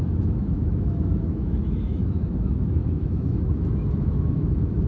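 Steady cabin rumble inside an Airbus A320-200 during its descent on approach, engines and airflow heard from a window seat over the wing with the flaps extended.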